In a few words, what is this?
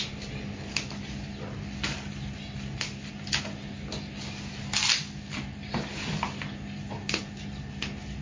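leaves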